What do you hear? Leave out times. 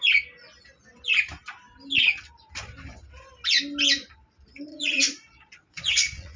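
Pet budgerigars chirping and chattering throughout in quick, short high calls.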